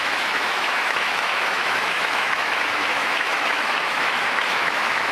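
Audience applauding: many people clapping at a steady, even level.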